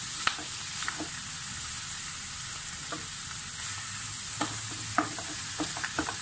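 Small clams frying in a non-stick kadai, sizzling steadily while a wooden spatula stirs and turns them, with scattered sharp clicks as the mix is scraped and knocked about the pan.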